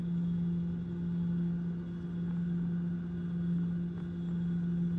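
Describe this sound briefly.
Steady cabin drone of a Boeing 737-800 taxiing, heard from a window seat over the wing: a constant low hum over a rumble.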